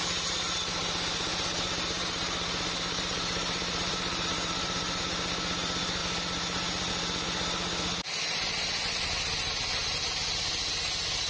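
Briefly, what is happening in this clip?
Band sawmill running and sawing through a hardwood log: a steady machine drone with a held pitched whine on top.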